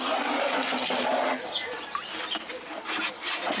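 Water gurgling into a plastic watering can held under in a barrel of rainwater, loudest in the first second and a half, then scattered splashes and drips as the full can is lifted out.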